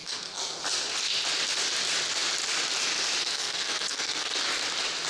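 Congregation applauding: a patter of many hands clapping that builds up over the first second or so, holds, and dies down near the end.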